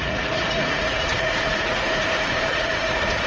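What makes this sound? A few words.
walnut huller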